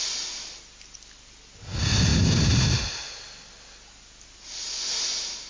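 A man breathing slowly and deeply into a handheld microphone in a belly-breathing exercise. A soft breath in is followed about two seconds in by a louder breath out that buffets the microphone, then another soft breath in around five seconds.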